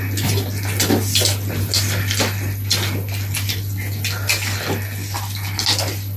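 People eating chicken by hand: scattered wet chewing and lip-smacking clicks, with fingers picking at food on paper plates, over a steady low hum.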